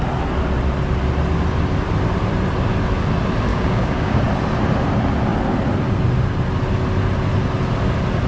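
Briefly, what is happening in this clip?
Road traffic crossing an intersection.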